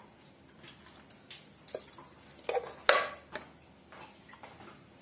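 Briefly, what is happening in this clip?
A steel spoon scrapes and clinks against an aluminium pressure cooker as soft boiled chana dal is scooped out. There are a few separate scrapes.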